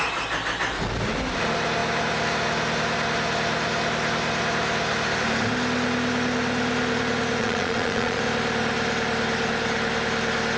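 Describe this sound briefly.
Caterpillar 242D skid steer's diesel engine running steadily while its hydraulics raise the loader arms.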